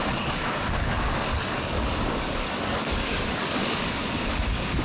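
Steady rushing noise of the Tad Fane waterfall pouring into its gorge, with low gusts of wind buffeting the microphone about a second in and again near the end.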